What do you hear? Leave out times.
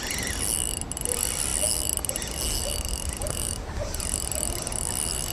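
Shimano Complex XR2500 spinning reel being cranked while a hooked fish is played in: a steady high whir from the reel, broken by a few short pauses.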